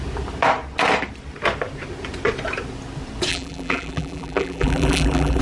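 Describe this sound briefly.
Scattered light clicks and knocks of a plastic salad spinner being taken apart and handled, its lid set down on the counter.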